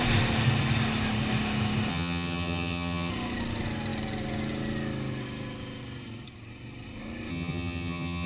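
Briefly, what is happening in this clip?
Quad bike (ATV) engine running under the rider as it is ridden along a dirt track.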